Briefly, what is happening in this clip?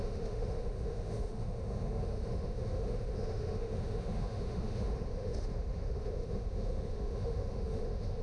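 Steady, loud wind rush and rumble on an action camera's microphone while riding a racing bicycle at speed, with a few faint clicks.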